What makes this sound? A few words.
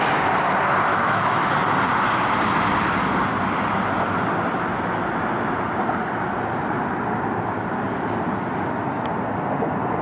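road traffic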